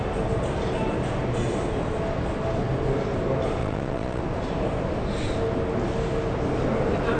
Securitas Sicherheitsdienst (Aviation), Flughafen Frankfurt am Main, Frankfurt am Main, Deutschland - Expulsion from the Airport
Nearly no one is waiting, but at least some are in this empty lobby of the airport, close to the entrance of Terminal 1, B. A man is asking for money, he asked me already at the main train station in Frankfurt and at the train station of the airport (hear there), now the securities recognise him and tell him to leave. Arount 3:40. They are whisteling, "Guten Tag der Herr, was machen Sie" "Nix".